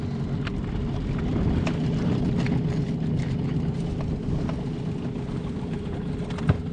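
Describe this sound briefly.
Boat motor running steadily at low trolling speed, with a few faint clicks and knocks over the drone.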